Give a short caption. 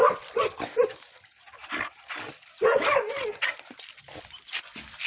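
Dogs barking in short pitched bursts.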